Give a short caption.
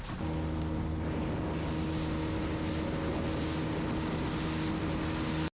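Small fishing boat's outboard motor running at speed, with wind and water rushing past.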